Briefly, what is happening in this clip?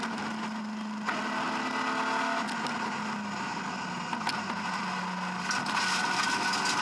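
BMW E36 M3 rally car's straight-six engine, heard from inside the cabin while driving a stage.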